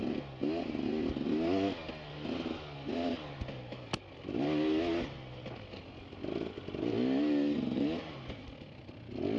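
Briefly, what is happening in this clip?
Dirt bike engine revving up and down under throttle on a trail ride.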